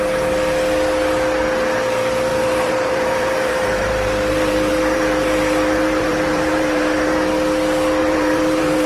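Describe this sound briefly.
Kärcher WD3 wet and dry vacuum cleaner running steadily, a loud rush of suction under a constant motor whine, with a lower tone that comes and goes as the air flow through the hose and nozzle changes.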